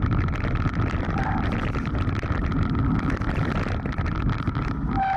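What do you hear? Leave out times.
Mountain bike ridden fast down rocky singletrack: tyres rattling and crunching over loose stones, the bike clattering over the bumps, and wind on the microphone.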